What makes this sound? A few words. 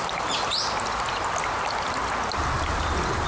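stream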